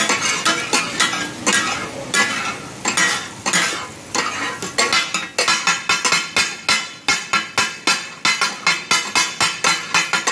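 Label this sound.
spatula on griddle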